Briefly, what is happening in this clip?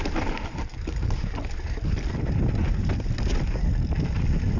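Mountain bike descending a dirt singletrack at speed: steady wind rush on the chest-mounted camera's microphone, tyres rolling over the dirt, and frequent knocks and rattles from the bike over bumps and roots.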